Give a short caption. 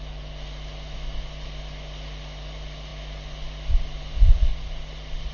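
Steady background hum and hiss of the recording room.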